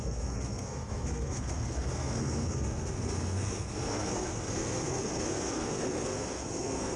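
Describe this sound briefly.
Super Late Model dirt-track race car's V8 engine heard from inside the cockpit, running loud and hard with its pitch rising and falling as the throttle comes on and off, with the engines of the cars just ahead mixed in.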